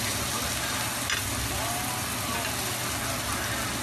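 Pork sisig sizzling with a steady hiss on a hot cast-iron sizzling plate as a metal utensil stirs and scrapes it, with a sharp clink of the utensil against the plate about a second in.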